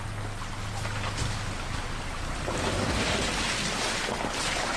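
Subaru Crosstrek fording a shallow rocky creek: a low steady engine hum, then from about two and a half seconds in the tyres splash and churn through the water.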